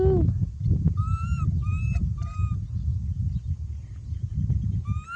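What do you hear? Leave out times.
Animal calls.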